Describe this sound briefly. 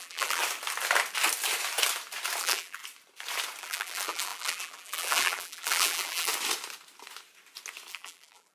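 Clear plastic bags of diamond-painting drills crinkling and rustling as they are handled, in irregular bursts with short pauses.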